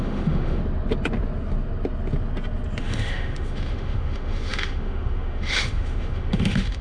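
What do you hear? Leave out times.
Off-road vehicle's engine idling while stopped on the trail, a steady low rumble.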